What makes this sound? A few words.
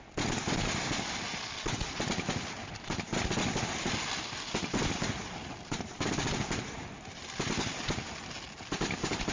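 fireworks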